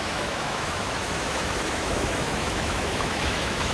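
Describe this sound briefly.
Heavy surf breaking and washing over shoreline rocks: a steady rush of churning white water.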